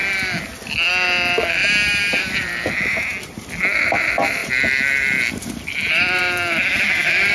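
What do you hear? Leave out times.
Zwartbles lambs bleating over and over, many wavering calls overlapping at feeding time.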